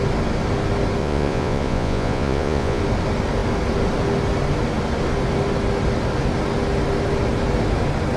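Steady flight-deck noise of a Boeing 737-800 on final approach with landing gear down and flaps 30: an even rush of airflow and engine sound with a steady low hum.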